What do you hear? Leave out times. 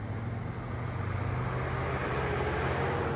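Highway traffic running over wet pavement.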